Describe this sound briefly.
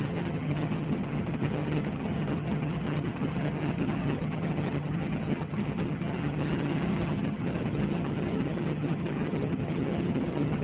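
Steady wind noise on the microphone over the constant drone of a tour boat under way, its engine humming and water rushing past the hull.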